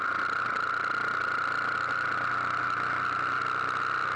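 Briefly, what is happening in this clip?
BMW R1200GS Adventure boxer-twin motorcycle cruising at road speed: a steady engine hum under a constant rush of wind noise.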